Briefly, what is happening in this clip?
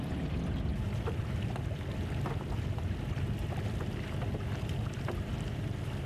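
A small fishing boat's motor running steadily.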